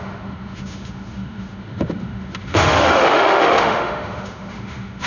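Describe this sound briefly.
Three gunshots in an indoor shooting range.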